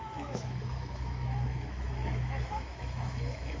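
A steady low hum with faint, indistinct voices in the background.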